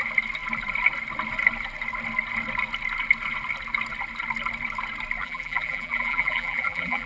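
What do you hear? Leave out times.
Water rushing along the hull of a Solo sailing dinghy under sail.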